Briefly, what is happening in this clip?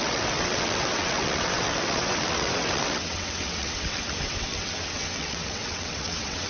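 Mountain stream rushing over rocks and small cascades, a steady hiss.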